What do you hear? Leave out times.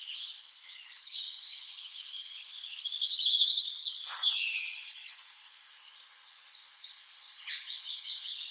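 Songbirds singing.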